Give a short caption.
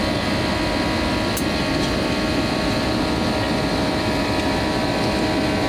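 Cabin noise of an easyJet Airbus A320-family airliner climbing after takeoff: a steady rumble and rush of air from the jet engines, with several steady whining tones on top.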